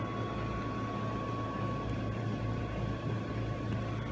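Steady background hum of a room: a low drone with a thin, steady high tone over it and no distinct events.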